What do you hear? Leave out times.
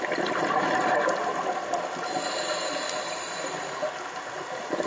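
Scuba diver breathing through a regulator underwater.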